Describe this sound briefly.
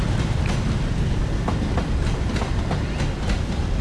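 Diesel locomotive of a passenger train passing close by.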